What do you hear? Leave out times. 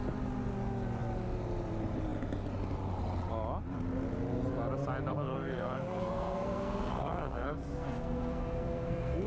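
A BMW R1200 GS Adventure's boxer twin engine under way on the road.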